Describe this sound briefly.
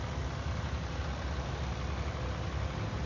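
Diesel farm tractors, Ford and Massey Ferguson, running at low road speed as they drive past one after another.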